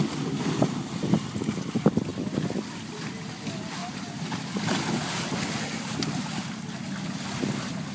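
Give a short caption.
Inflatable water-walking balls on a pool: irregular muffled bumps and rustling of the clear plastic as the people inside crawl, slip and fall, with water sloshing under the balls.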